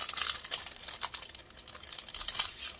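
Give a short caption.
Clear plastic sleeves crinkling and rustling as sticker sheets are handled and slid out of them.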